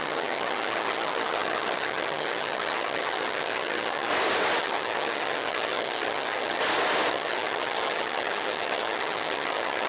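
G gauge model freight cars rolling past on the track, a steady loud running noise of wheels on rail.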